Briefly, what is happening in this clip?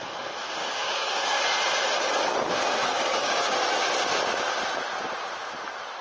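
ChME3 diesel shunting locomotive, with its six-cylinder diesel engine, passing close by on the rails.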